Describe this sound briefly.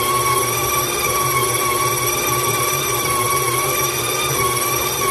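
KitchenAid stand mixer running steadily as its dough hook kneads bread dough in the steel bowl, the motor and gearing giving a constant whine that wavers slightly.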